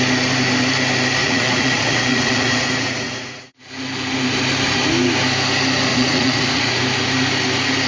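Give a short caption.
Electric countertop blender motor running steadily as it blends a thick mango, cream and custard ice-cream mixture.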